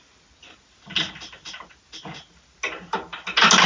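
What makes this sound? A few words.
coin mechanism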